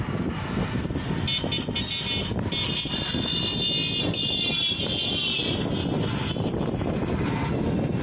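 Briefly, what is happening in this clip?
Town street traffic heard from an open auto-rickshaw on the move: a steady rumble of road and vehicle noise, with high vehicle-horn toots several times.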